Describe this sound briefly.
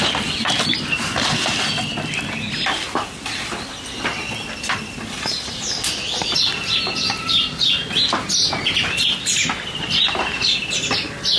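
Small birds chirping and trilling over and over, with scattered sharp clicks and taps.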